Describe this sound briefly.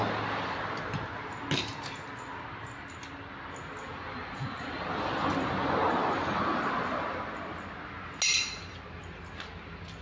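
Metal clicks and clanks of an air hose being coupled to a converted hydraulic bottle jack.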